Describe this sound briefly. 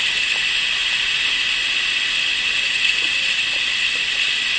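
Steady hiss of background noise.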